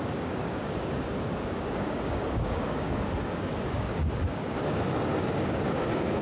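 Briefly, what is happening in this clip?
Waterfalls rushing: a steady roar of falling water that shifts abruptly in loudness and tone several times.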